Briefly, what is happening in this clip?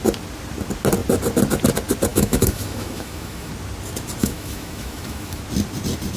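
A pointed wooden pegwood stick scraping around the inside rim of a metal watch case, as a run of quick scratchy strokes.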